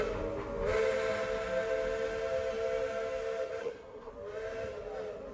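Steam whistle of East Tennessee & Western North Carolina 4-6-0 No. 12, a 1917 Baldwin narrow-gauge locomotive, blowing one long blast of several notes at once over a hiss of steam. It weakens briefly a little past the middle, then sounds again.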